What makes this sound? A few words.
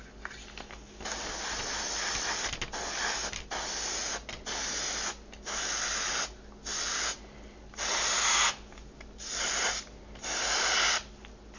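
airbrush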